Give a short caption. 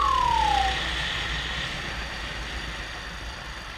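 Onboard sound of a Honda four-stroke 270cc kart engine with wind noise, fading steadily as the kart slows down.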